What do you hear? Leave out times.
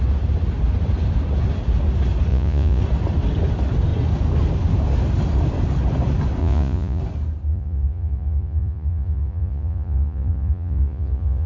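Freight train cars rolling past close by: a steady rumble and rattle of steel wheels on the rails.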